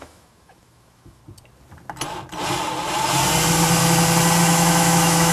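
Cordless drill boring a pilot hole for hinge-plate screws into a cupboard side panel. After a couple of seconds of near silence and a few light clicks, the motor spins up and runs at a steady pitch.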